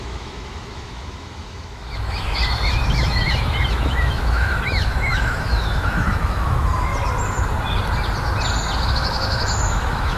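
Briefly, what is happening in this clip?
Outdoor birdsong: several birds calling with short chirps and trills over a steady low background rumble.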